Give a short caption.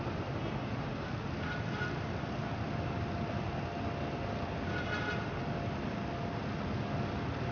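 Heavy vehicle engines running steadily.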